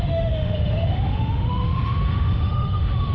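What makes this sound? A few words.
siren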